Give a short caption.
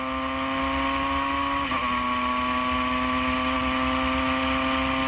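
Open-wheel race car's engine heard onboard at speed, fading in.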